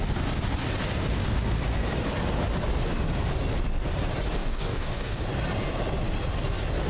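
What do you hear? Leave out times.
A Norfolk Southern freight train passing close by.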